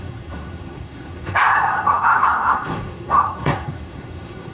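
A dog barking off camera: a long bark about one and a half seconds in, a shorter one a little later, then a sharp knock.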